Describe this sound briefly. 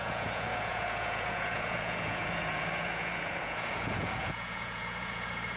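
An engine running steadily at an even speed, a constant low hum.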